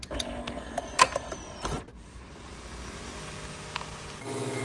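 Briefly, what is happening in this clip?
Nespresso Vertuo coffee machine.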